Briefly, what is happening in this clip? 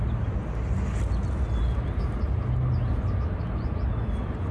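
Outdoor park ambience: a steady low rumble, with faint short chirps of small birds scattered throughout.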